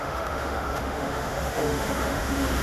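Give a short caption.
Freight train cars rolling on the rails as the train moves away, a steady rumble with faint thin squealing tones from the wheels.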